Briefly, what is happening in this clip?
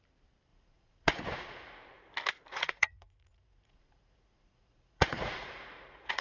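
K98k Mauser bolt-action rifle firing 8mm Mauser rounds.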